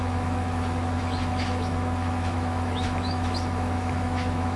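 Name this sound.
hum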